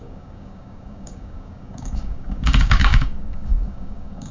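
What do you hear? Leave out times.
Computer mouse and keyboard clicks: scattered light clicks and keystrokes while selecting and linking text in an editor.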